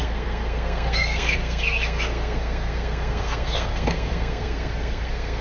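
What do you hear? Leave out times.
Forklift engine running steadily while it carries a suspended winch.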